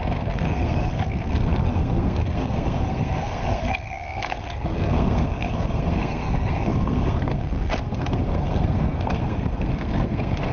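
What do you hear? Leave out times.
Propain Tyee mountain bike riding fast down a loose gravel and dirt trail: a steady rush of wind on the microphone and tyres crunching over gravel, with frequent short knocks and rattles from the bike over bumps.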